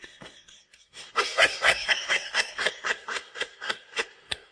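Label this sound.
laughter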